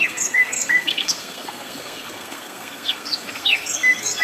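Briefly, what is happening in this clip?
Common nightingale singing.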